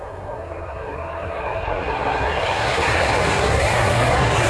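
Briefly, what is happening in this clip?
Motorboat running at speed over open sea: a steady engine drone with wind and rushing water. It fades in from silence and grows steadily louder.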